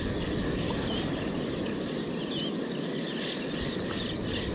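Steady wash of sea water and wind at a rocky shoreline, with scattered short high chirps over it.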